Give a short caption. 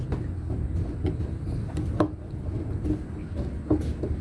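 Scattered light clicks and taps from the metal parts of a sewing machine being handled at the needle and thread.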